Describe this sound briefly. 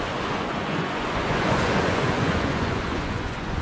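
Sea surf washing against the shoreline rocks, a steady rushing noise, with wind on the microphone.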